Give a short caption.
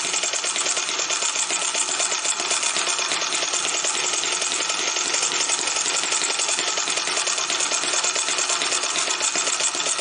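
Small white-gas-fuelled M17-B single-cylinder model engine, started by flicking its flywheel by hand.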